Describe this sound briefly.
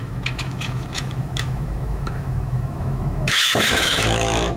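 Plastic clicks as a Beyblade (Emperor Forneus) is fitted to a red launcher.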